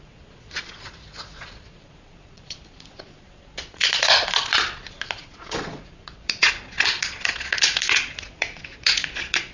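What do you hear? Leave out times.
A Kinder Joy egg being unwrapped by hand: its foil-plastic wrapper crinkles and tears, and the plastic shell clicks.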